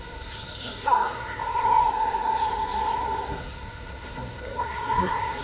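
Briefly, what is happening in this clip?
Two domestic cats yowling at each other in a territorial face-off: about five long, drawn-out, wavering yowls.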